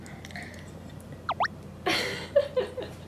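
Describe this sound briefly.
Small plastic spoon lightly tapping and scraping inside a plastic cup of yuzu tea, a few scattered clicks.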